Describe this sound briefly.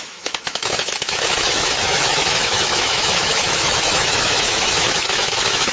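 Red Devil ground fountain firework, a V-shaped silver crackling fountain, spraying with a loud hiss and dense crackling.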